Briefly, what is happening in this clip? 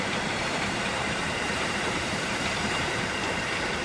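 Grain hopper wagons of a freight train rolling past at close range: a steady noise of wheels on rail with a faint high ringing, and scattered sharp clicks and knocks as wheels pass over rail joints.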